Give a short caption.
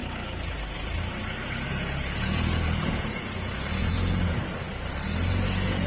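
Diesel forklift engine running.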